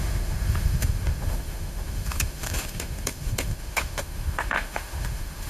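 Grilled sea urchins being cracked open by hand and with a stone: irregular sharp clicks and cracks of brittle shell, several a second at times, the loudest about three-quarters of the way through, over a steady low rumble.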